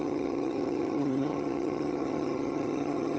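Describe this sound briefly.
Small handheld vacuum cleaner running with a steady hum, sucking loose gold leaf flakes off the gilded fabric.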